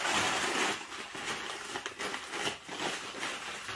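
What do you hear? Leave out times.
A yellow padded paper mailer being ripped open by hand.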